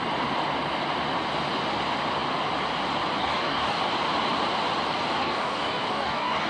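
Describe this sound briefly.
Steady rush of ocean surf breaking and washing up the beach, with wind.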